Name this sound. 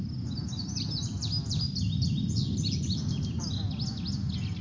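birds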